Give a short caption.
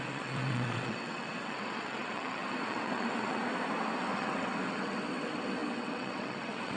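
Motor vehicle engines and road noise.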